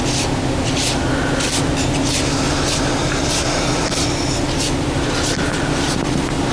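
Close-miked ASMR rustling from hands moving near the microphone: soft brushing swishes in quick succession, about two a second, with a few small clicks in the second half over a faint steady hum.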